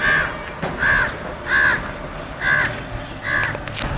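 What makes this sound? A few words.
bird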